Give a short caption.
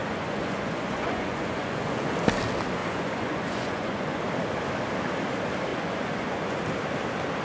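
River whitewater rushing steadily through rapids.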